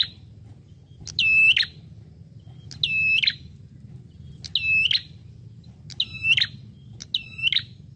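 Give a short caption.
Ashy tailorbird (prenjak) calling over and over.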